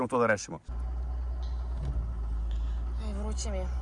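The 3.0 diesel engine of an old Mercedes W126 running steadily, heard from inside the cabin as a loud, even low rumble that comes in suddenly about a second in.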